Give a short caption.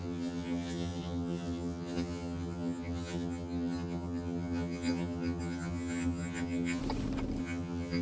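A person eating a panini: close-up chewing and biting.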